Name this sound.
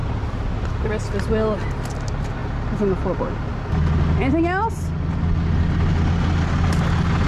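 vehicle engine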